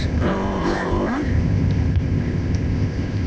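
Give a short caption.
Outdoor ambience of distant people's voices over a steady low rumble.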